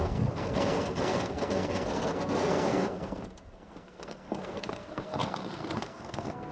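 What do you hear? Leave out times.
Battery-powered garden tractor pushing snow with its front plough blade.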